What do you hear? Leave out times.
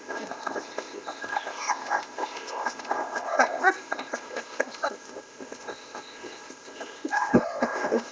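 Very young Boerboel puppies whimpering and squeaking.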